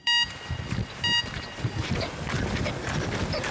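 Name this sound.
timer beep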